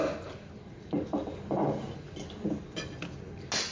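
Knocks and clinks of a plate and a drink can handled on a tabletop: a loud knock right at the start, a few lighter knocks in the middle, and a sharp click near the end.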